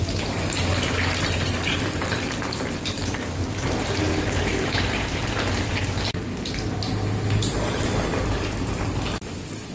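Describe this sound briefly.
Potato-stuffed bread rolls deep-frying in hot oil in a steel kadhai: a steady sizzle full of small crackles.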